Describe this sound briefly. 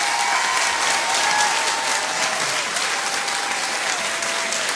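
A wine glass wrapped in a sleeve is stamped on and shatters under the groom's shoe: the traditional glass-breaking that ends a Jewish wedding ceremony.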